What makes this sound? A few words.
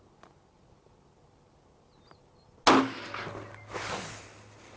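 pistol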